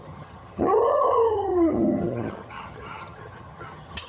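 A dog giving one drawn-out vocal call about a second in, rising quickly and then sliding down in pitch over a second and a half.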